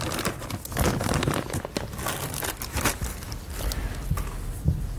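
Handling noises of car parts on a towel-covered workbench: irregular rustling and crinkling of plastic parts packaging, with small clicks of metal chain links being put down.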